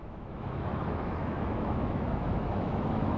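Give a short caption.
Motor vehicle noise outdoors.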